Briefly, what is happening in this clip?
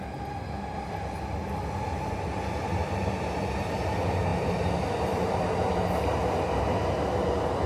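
A train passing.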